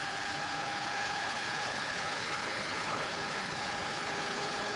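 Steady wind rush and a constant engine hum from a camera on a sports motorcycle cruising at motorway speed.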